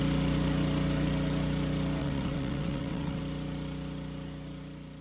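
Gas pressure washer's small engine running steadily, with a hiss of water spray from the surface cleaner, gradually fading out.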